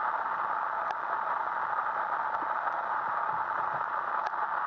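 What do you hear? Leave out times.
A steady, even hiss centred in the mid range, with a few faint ticks here and there.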